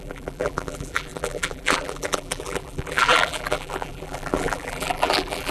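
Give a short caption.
Cardboard doll box being worked open by hand: scattered scrapes, clicks and rustles of the packaging.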